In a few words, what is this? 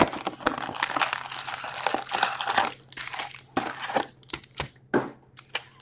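plastic wrapper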